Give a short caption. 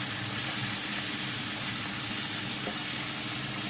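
Marinated chicken pieces sizzling loudly in a hot stainless steel pan.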